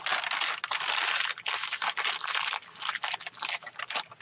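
Lined notebook paper being crumpled and crinkled by hand: a dense, crisp crackling that goes on throughout.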